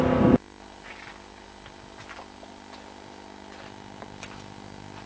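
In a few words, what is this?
noise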